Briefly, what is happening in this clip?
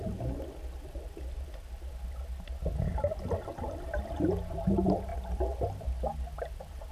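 Underwater scuba breathing.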